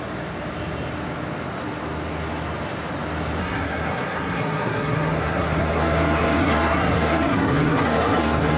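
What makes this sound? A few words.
freight train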